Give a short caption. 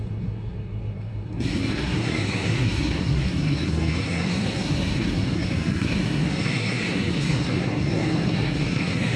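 Street ambience with a motor running at a steady low hum.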